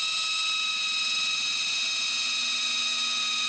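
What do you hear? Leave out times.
Electric drill spinning a 12 V car alternator on a test stand: a loud, steady, high motor whine.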